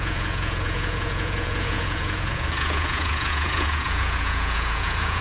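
Tractor diesel engine running steadily at idle, heard from inside the cab as the weed sprayer's boom is folded; its low drone shifts a little about two and a half seconds in.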